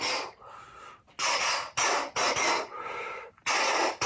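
A man making short, breathy, unvoiced mouth sounds: a string of about six quick hissing puffs, with a brief near-quiet gap about a second in.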